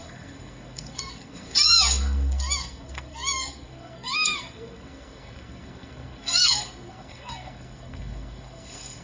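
Newborn kittens mewing: about six short, high-pitched cries, each rising then falling in pitch. The loudest comes about two seconds in, with a dull low thump under it.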